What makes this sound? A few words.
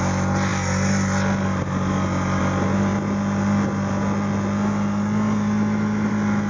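vehicle engine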